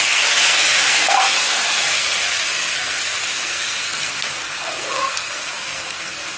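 Thin rice-flour ghavane batter sizzling on a hot oiled nonstick tawa as it is poured on in rings, the sizzle fading gradually. The hissing batter is setting into a lacy, holey crepe on the hot pan.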